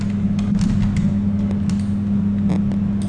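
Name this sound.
computer mouse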